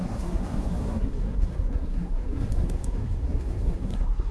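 Steady low rumble of a Ford Excursion driving on a gravel road, engine and tyre noise heard from inside the cabin, with a few faint ticks.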